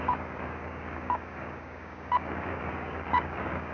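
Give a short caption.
A National Bureau of Standards time-signal broadcast on 10 MHz, received on a Realistic DX-302 shortwave receiver.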